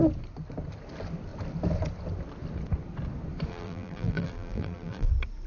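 Water splashing and the plastic hull of a sit-on-top kayak knocking as a paddler climbs back aboard from the river. The loudest splash comes right at the start, with scattered knocks after and two louder ones near the end.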